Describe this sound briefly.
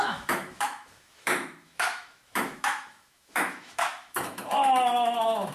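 Table tennis rally.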